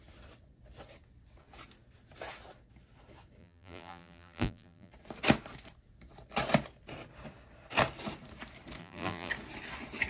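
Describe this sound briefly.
Packaging being handled.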